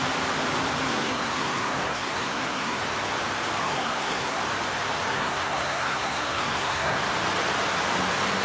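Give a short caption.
Lionel O-gauge tinplate trains running on three-rail steel track, a steady rushing rumble of wheels and motors. It swells slightly now and then.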